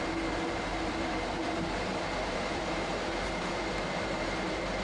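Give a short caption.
Steady mechanical hum of the air conditioning inside an air-conditioned tram car, with a thin steady whine above it.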